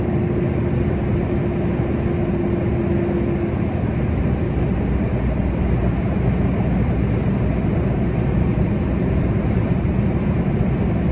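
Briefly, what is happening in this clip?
Car driving at motorway speed, heard from inside the cabin: steady tyre and engine noise.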